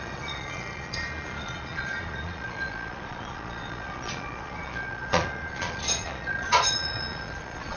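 Scattered, chime-like ringing tones sounding and fading throughout, with a cluster of four sharp metal clinks about five to seven seconds in as small steel tools and the driveshaft are handled on the concrete floor.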